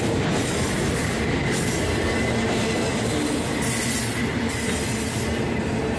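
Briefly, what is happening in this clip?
Autorack freight cars rolling past, a continuous loud rumble and clatter of steel wheels on rail. A thin, high, steady wheel squeal sits over it.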